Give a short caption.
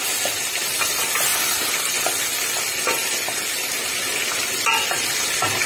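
Beef keema with tomatoes and spices sizzling in a metal pot on high heat with no water added, while a wooden spatula stirs it, scraping and clicking against the pot at irregular moments.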